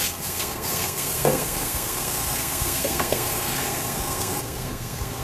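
Small squid tentacles sizzling in hot olive oil in a frying pan, a steady hiss, with a couple of brief knocks.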